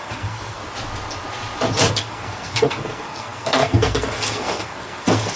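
A few scattered light knocks and clicks, with a dull thump about three and a half seconds in: things being handled and set down.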